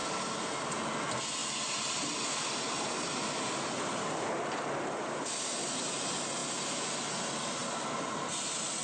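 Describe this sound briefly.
A cut-to-length and slitting machine running steadily as it feeds colour-coated steel sheet through its rollers: a continuous mechanical rumble and rattle with a faint steady tone.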